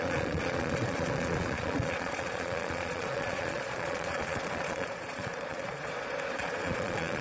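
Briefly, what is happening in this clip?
Stick (MMA) welding arc from a Multipro MMA 160 G-KRK inverter welder set to 45 amps. It starts with a few sharp ticks and short bursts as the arc is struck.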